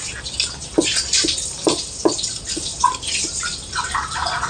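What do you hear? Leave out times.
Eating sounds: irregular wet mouth clicks and smacks while chewing rice noodles eaten by hand, with fingers working the food on a plastic plate.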